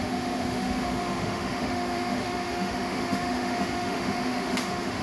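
Steady machine hum with two constant tones over a noisy rumble, and one sharp click about five seconds in.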